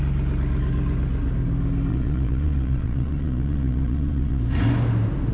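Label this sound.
car exhaust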